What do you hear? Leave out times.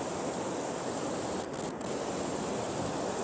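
Shallow ocean surf swirling around hands and razor clams as they are rinsed in the waves, picked up close by a wireless clip-on microphone: a steady rush of moving water with a few brief splashes.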